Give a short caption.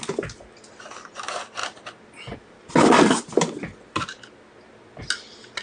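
Rigid plastic card top loaders being handled and set down on a table.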